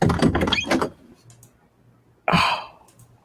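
A quick run of clicks and knocks in the first second, then a single breathy sigh about two and a half seconds in, a person exhaling in amazement.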